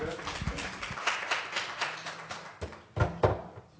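Scattered audience applause, thinning out toward the end, with two louder thumps a little after three seconds in.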